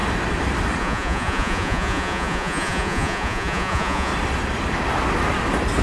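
Freight train of covered hopper cars rolling past: a steady rumble and rattle of steel wheels on the rails. A brief louder burst comes just before the end.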